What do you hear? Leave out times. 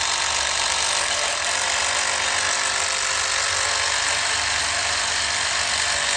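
Makita cordless impact driver hammering steadily as it drives a screw into a wooden block.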